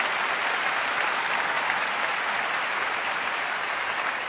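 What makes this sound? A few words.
audience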